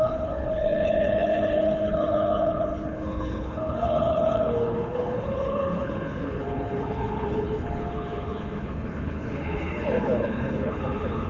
Santa Fe, Bogotá, Colombia - Proyeccion de un concierto a fuera de una sala de conciertos.
grancion de una parte de las piezas.
23 May, ~10:00